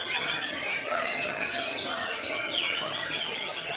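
Several caged songbirds singing and calling over one another, with one loud, high, held whistle about two seconds in. The bird in view is a white-rumped shama (murai batu).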